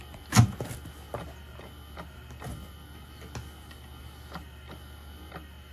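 Electric cat toy running with a steady hum while the cat grips its pink wand, giving a sharp click about once a second. A louder thump about half a second in.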